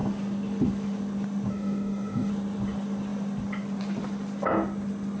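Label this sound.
room hum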